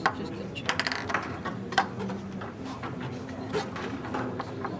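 Chess pieces clicking as they are picked up and set down on the board in quick moves, several sharp clicks with the loudest about one and two seconds in.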